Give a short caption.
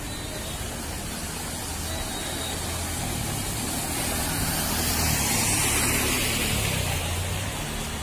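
Motorbike and scooter engines running as they ride through a flooded street, with a steady hiss of water splashing under the tyres.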